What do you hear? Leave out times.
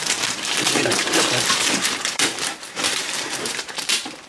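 Thin plastic kit bag crinkling and rustling as it is worked open to get at a sprue.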